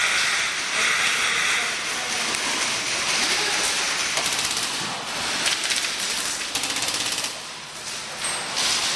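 Airsoft electric rifles firing full-auto bursts, a rapid ticking rattle of about fourteen shots a second. The longest burst comes about seven seconds in, over a constant hiss.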